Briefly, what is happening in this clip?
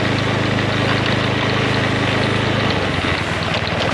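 Honda Scoopy i scooter's small engine running steadily while riding, heard through a camera mounted on the scooter, with wind and road noise.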